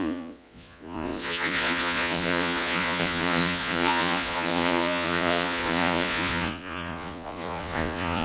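Tap water running and splashing into a plastic bucket of bran mash as it is stirred with a wooden stick. The water starts about a second in, and the splashing turns duller about two-thirds of the way through.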